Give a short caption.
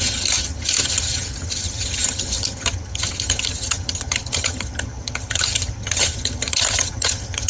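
Small plastic bags of diamond-painting drills being handled and opened, with scattered light crackles and ticks.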